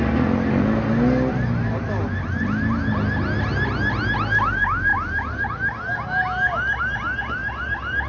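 Safety car's siren sounding a fast yelp, repeated pitch sweeps at about four a second, starting about one and a half seconds in, over the low sound of the car's engine.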